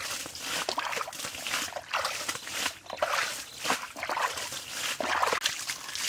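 Water splashing over and over as a shallow muddy pool is bailed out with a plastic bowl, each scoop of water thrown out with a splash, about one or two a second.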